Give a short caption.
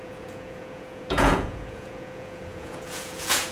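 Kitchen knife cutting the stem end off an eggplant on a plastic cutting board.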